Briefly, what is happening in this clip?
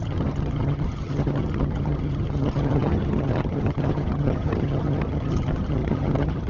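Loud, steady wind buffeting on a Xiaomi Yi 2K action camera's microphone as it moves along the road at speed, with a deep vehicle rumble under it.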